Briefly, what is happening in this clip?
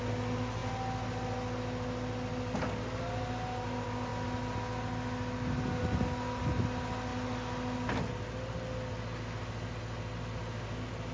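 Caterpillar M315D wheeled excavator's diesel engine running at a steady speed while the boom and bucket are worked.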